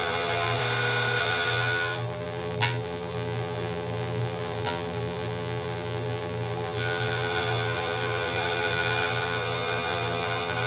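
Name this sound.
jointer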